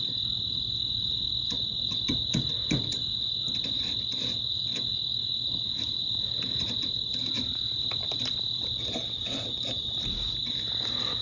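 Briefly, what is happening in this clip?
Crickets chirring in a steady, unbroken high-pitched chorus.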